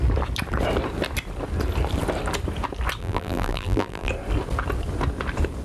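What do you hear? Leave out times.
Close-miked chewing and wet mouth clicks of someone eating.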